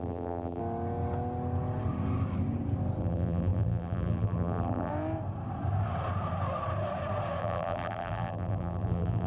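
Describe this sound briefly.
Drift cars' engines running hard with tyre noise.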